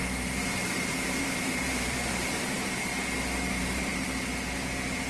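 Boat engine running steadily while under way: a constant low hum with a thin, steady high whine over it.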